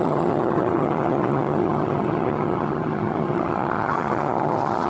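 Steady engine rumble with a faint hum that fades out about four seconds in.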